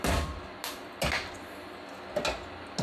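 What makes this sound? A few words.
camp stove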